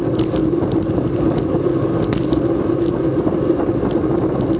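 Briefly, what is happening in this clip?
Steady rumbling road noise and wind on the microphone from a road racing bicycle in motion, its tyres running over rough concrete and asphalt, with scattered sharp ticks from bumps in the road surface.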